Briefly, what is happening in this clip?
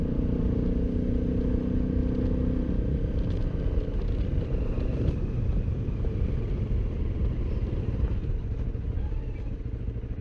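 Motorcycle engine running while riding.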